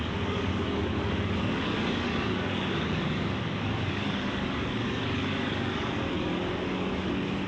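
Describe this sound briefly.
Steady low engine rumble of an idling motor vehicle, with traffic noise.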